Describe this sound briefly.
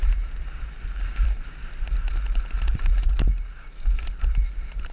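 Mountain bike rattling down a rough dirt trail at speed, with wind buffeting the microphone and sharp knocks and clatters as it hits roots and rocks.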